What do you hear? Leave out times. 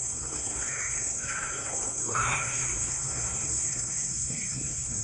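Night-time chorus of crickets and other insects: a steady high-pitched trill, with scattered short chirps over a faint low hum.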